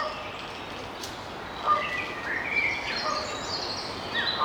Soundscapes > Nature
Chestnut Wood Dawn Chorus
Dawn chorus recorded on 25/04/2025. Time represented is from about 05:10 to 06:40, with sunrise being 05:51 on this day (all times BST). The recording has been edited to remove the worst of the aircraft and road noise. It is, therefore, shorter than the times above would suggest. Creaking of trees as they move in the breeze can be heard as well as many birds. The footsteps that can be heard, particularly at the end are not me as I wasn't there! These may be muntjac, which do occur in the area. The location is an area of woodland in a nature reserve operated by Essex Wildlife Trust that is adjacent to Hanningfield reservoir, Essex, UK.
bird, birds, birdsong, dawn, dawn-chorus, field-recording, morning, nature, reservoir, spring, woodland